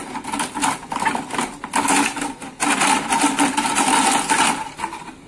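Clear plastic bottle crackling and crinkling as it is gripped and turned in the hands: a rapid, irregular run of small clicks that dies down near the end.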